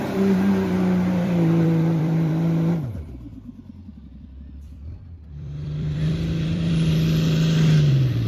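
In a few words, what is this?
pickup truck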